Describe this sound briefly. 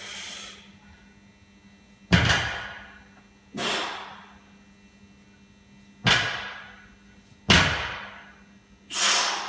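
A loaded barbell's iron plates knocking against a rubber lifting platform during snatch-grip deficit deadlifts done as 1¼ reps.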